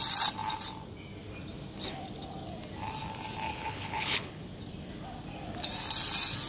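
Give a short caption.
Small battery-powered DC motor spinning the blade of a homemade mini grass cutter, its faint whine coming and going as the blade strikes and scrapes through weed stems and gravel in repeated short bursts of clatter.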